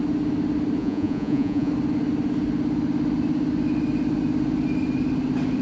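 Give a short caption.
EP07 electric locomotive pulling a passenger train out of the station.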